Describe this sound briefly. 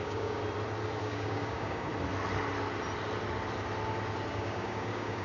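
SDLG 6225 excavator's diesel engine running steadily as the machine digs, a constant low hum.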